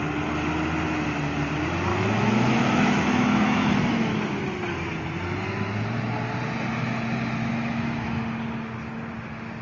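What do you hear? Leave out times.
Forest-service fire tanker truck driving past, its engine revving up and down.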